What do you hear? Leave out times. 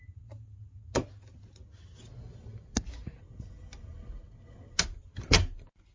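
Handling noise from a hand-held microphone: a low rumble with four sharp knocks, the last two close together.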